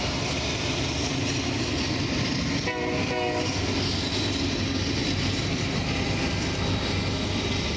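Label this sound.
freight train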